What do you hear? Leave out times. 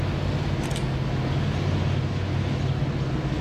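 Norfolk Southern freight train's two diesel locomotives approaching under power with a steady low engine drone.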